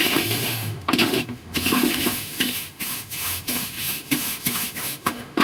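Wooden spatula stirring and scraping fried vermicelli around a metal pot in ghee, in irregular strokes, with a few sharper scrapes about a second in and near the end.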